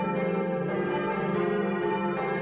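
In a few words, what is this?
church bells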